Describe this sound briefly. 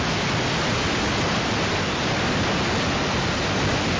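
Loud, steady static hiss, even and unbroken, with no voice or other sound heard through it.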